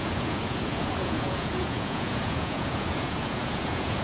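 Steady, loud rushing noise with faint voices in the background.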